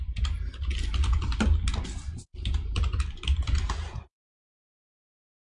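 Fast typing on a computer keyboard: a quick, uneven run of key clicks that stops abruptly about three-quarters of the way through, leaving dead silence.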